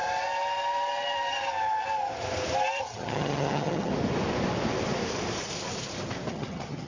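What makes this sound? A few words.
steam train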